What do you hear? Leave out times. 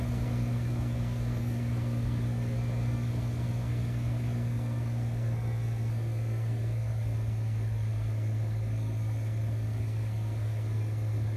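Beech Debonair's six-cylinder piston engine and propeller droning steadily, heard from inside the cockpit during the landing approach.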